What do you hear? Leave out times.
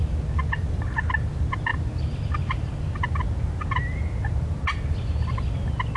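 Wild turkeys gobbling and calling.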